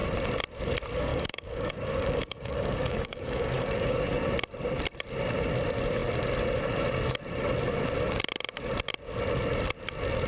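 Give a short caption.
A moving vehicle's running noise mixed with wind rush on a vehicle-mounted camera's microphone, a steady, loud noise.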